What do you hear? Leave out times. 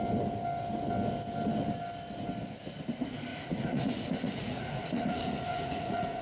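A train passing close over the level crossing.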